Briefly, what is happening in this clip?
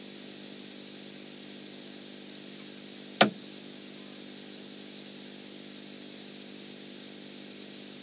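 Steady, even hum like a running engine or motor, made of several low tones, over a faint high hiss, with a single sharp click late on.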